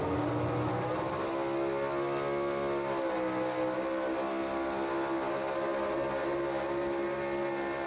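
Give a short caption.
Chevrolet Silverado heavy-duty pickup's engine at full throttle pulling a weight sled.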